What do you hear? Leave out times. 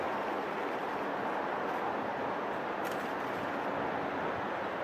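Steady, even rushing noise of a distant Airbus A330-300's Rolls-Royce Trent 700 turbofan engines as the airliner comes in on final approach with its landing gear down.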